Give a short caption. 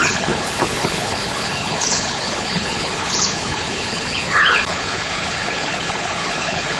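Wild birds calling over a steady outdoor background.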